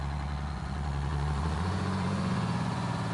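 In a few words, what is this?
diesel bus engine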